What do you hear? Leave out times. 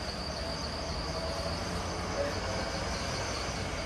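Motor-vehicle noise.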